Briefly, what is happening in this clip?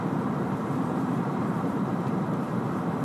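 Steady cabin noise of a Boeing 777-300ER airliner in flight: an even rush of airflow and engine drone heard from inside the cabin.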